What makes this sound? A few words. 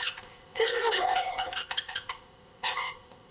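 squeaky toy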